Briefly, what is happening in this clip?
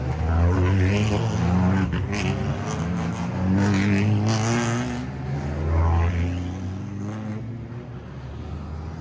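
Turbocharged four-cylinder TCR touring car engines running at low speed as the cars roll out one after another. Each engine note swells and fades as a car passes close by, with the pitch rising and falling.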